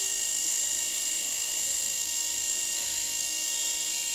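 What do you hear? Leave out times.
Small electric motor running steadily on a bank of supercapacitors: a constant electric hum with several high whining tones that do not change.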